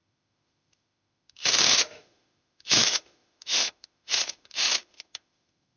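Ratchet wrench on a long extension clicking in five quick strokes, each a few tenths of a second, then a couple of lighter clicks, as a 10 mm bolt holding the EGR valve on a Honda D16 engine is loosened.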